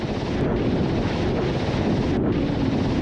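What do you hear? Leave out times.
Ka-52 helicopter in flight, heard from on board: a steady drone of coaxial rotors and engines mixed with wind rush.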